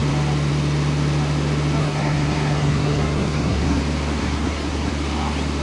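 A steady low electrical hum under a constant hiss of background noise, the sound cutting out for a moment right at the start.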